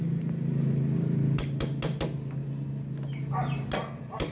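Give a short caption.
Sharp metal clinks and taps as a steel socket is fitted over the drive sprocket and shaft nut of a small engine, in two quick clusters.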